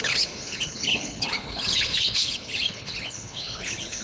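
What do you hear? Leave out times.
A flock of caged budgerigars chattering without pause: dense chirps, squawks and warbles.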